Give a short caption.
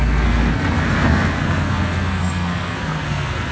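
A motor vehicle drives past on a nearby road.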